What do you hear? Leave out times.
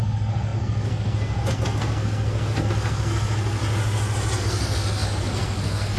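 Freight train passing close.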